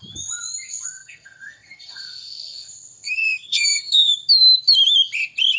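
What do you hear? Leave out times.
Male oriental magpie-robin singing.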